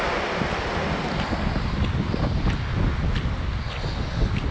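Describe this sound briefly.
Wind buffeting the camera microphone in uneven gusts, over a steady surf-like hiss, with scattered light clicks.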